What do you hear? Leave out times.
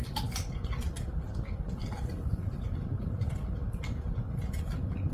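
Dog chewing a dried treat: irregular crunching clicks, over a steady low hum.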